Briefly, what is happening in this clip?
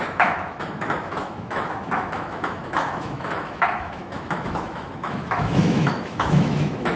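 Table tennis rally: a continuous run of sharp clicks as the celluloid-type ball strikes the rubber bats and bounces on the table, one side returning with Butterfly Ilius S long-pimpled rubber.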